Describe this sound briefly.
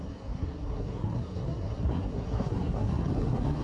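Wind rumbling on the microphone of a GoPro Hero3 riding on a Haro hardtail mountain bike, mixed with the tyres rolling down a dirt trail at speed.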